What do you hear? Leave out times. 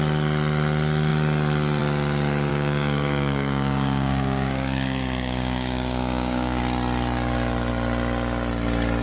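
New Holland 3630 tractor's diesel engine running hard under heavy load as it pulls a loaded trolley through soft ground.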